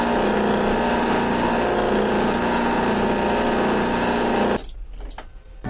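A small motor or engine running loudly and steadily at a constant speed, cutting off abruptly about four and a half seconds in.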